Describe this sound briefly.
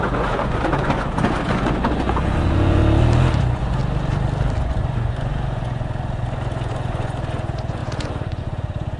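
Small engine running through the river crossing.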